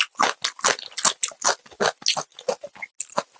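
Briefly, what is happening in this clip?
Close-miked chewing of crunchy kimchi.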